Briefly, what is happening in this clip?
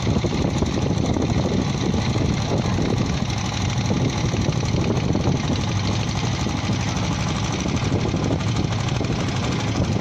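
Motorboat engine running steadily under way, a constant low drone with no change in speed.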